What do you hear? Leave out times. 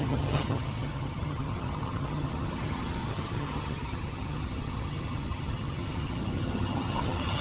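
Hiroshima Electric Railway streetcar No. 714 running past on street track.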